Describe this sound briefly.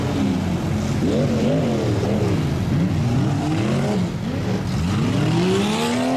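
Tuff truck engines revving hard and easing off again and again as the trucks work through a dirt obstacle course. The pitch climbs and drops with each burst of throttle, and at times two engines are heard at once.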